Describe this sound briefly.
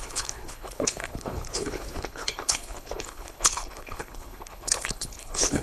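Boiled dumplings being eaten: chewing, biting and wet mouth sounds, with many small clicks and smacks in a steady run.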